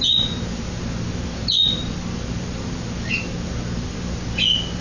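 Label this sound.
bird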